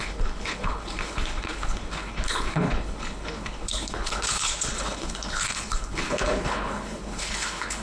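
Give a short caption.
A person biting and chewing a crisp homemade snack close to the microphone: irregular crunches and small crackles.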